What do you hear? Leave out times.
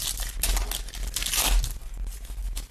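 Foil trading-card pack being torn open and crinkled by hand, in a run of irregular crackles and rips. A steady low buzz runs underneath, which the breaker puts down to static from his faulty microphone.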